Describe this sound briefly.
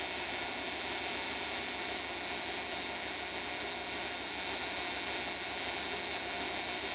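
Alternator-driven Tesla coil rig running steadily while its secondary arc sparks: an even machine hiss with a fine, fast buzz low down.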